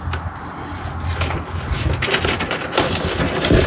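Hands handling electrical wires and the plastic outlet parts: scattered rustling and small clicks, with two sharper knocks about three seconds in, over a low steady hum.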